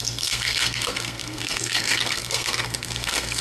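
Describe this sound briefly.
Foil wrapper of a Yowie chocolate egg being peeled off by hand.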